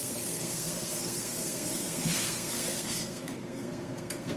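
Steady outdoor hiss, with a brief swell about two seconds in and a few faint clicks near the end.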